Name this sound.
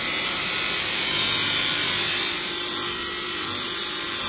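disc sander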